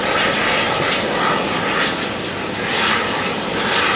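Jet airliner engines running: a steady rushing noise that swells slightly about once a second.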